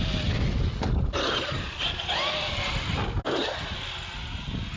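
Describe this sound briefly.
A few light clicks.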